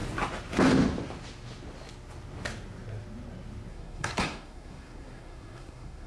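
A pitched baseball hits the backstop with a loud smack about half a second in, just after the scuffing thuds of the pitcher's stride on the dirt mound. A pair of sharp knocks follows near five seconds.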